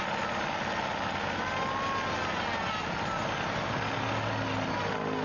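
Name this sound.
table saw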